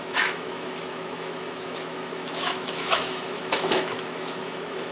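Brief rustling scrapes, a few of them and mostly in the second half, as crumb topping is scooped from a plastic bowl and sprinkled by hand into aluminium foil pans, over a faint steady hum.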